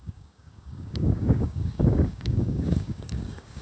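Soft footsteps on grass with rustling, a run of low thuds starting about a second in.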